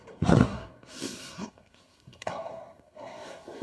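Pained, winded breathing of a skateboarder just after slamming chest-first onto a rail: gasping and heavy exhales. There is a thud about half a second in and a sharp tap about two and a half seconds in.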